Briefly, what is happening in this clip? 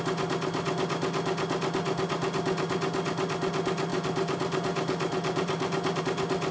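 CNY E900 computerized embroidery machine stitching out lettering, its needle running in a rapid, even chatter while the embroidery arm steps the hoop. The sound is steady throughout.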